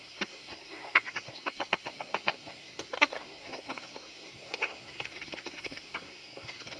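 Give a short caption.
Kitchen knife chopping potato and green capsicum on a plastic cutting board: a fast, irregular run of sharp taps as the blade strikes the board, with a few separate knocks before the chopping picks up.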